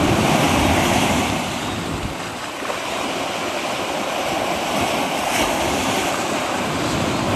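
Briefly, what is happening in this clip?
Sea waves breaking against a rocky shore and washing back, the surf swelling louder and fading in repeated surges.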